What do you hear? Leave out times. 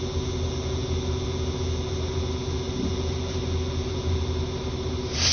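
Inside a MAZ 105 city bus under way: a steady low rumble of engine and road with a faint steady whine.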